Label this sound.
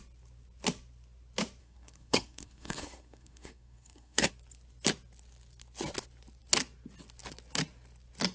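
slime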